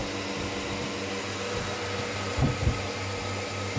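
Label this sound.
milking machine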